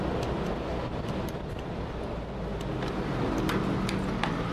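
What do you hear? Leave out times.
Steady background rumble of passing motor traffic.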